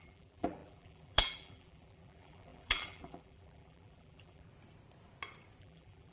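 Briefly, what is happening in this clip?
Spoon clinking against a glass salad bowl as the salad is stirred: about ten sharp clinks at uneven intervals, some ringing briefly.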